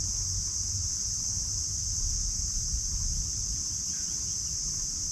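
Steady, high-pitched chorus of insects such as crickets or cicadas, with a low rumble underneath.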